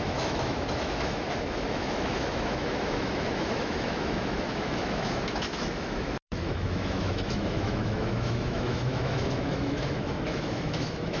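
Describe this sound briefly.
Vintage 1930s New York City subway train running through a tunnel, heard from inside the car: a steady loud rumble with wheels clattering over the rail joints.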